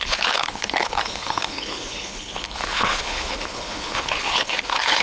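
Dry fallen leaves rustling and crackling as someone kneeling on them shifts and handles gear, with short clicks and taps. The crackling comes in two clusters, at the start and again near the end, with softer rustling between.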